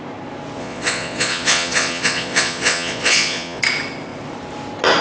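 Metal spoon clinking against a porcelain bowl: a run of about ten light, ringing taps at roughly three a second, then a louder clatter near the end.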